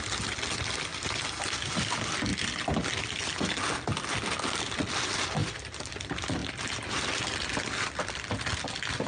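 Clear plastic wrapping crinkling as a packed figure's wrapped parts are handled, in irregular small crackles with a sharper click about three seconds in.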